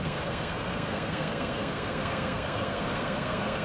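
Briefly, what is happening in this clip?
New Holland TX65 Plus combine harvester running steadily under load while picking up and threshing ryegrass swaths: a constant diesel engine drone mixed with the steady hiss and whir of the threshing and cleaning machinery.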